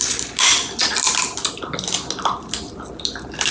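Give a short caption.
Close mouth sounds of eating crab: sucking meat out of a crab leg shell, with irregular wet smacks and clicks.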